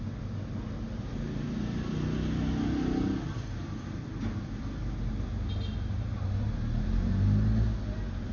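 Low, steady rumble of motor-vehicle noise, swelling and easing a little.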